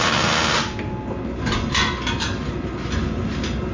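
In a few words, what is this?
welder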